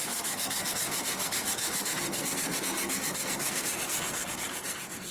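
Dry wet-and-dry abrasive paper rubbed lightly up and down along a steel sword blade's edge to sharpen it: a steady scratchy rasping in quick, even strokes, getting a little quieter near the end.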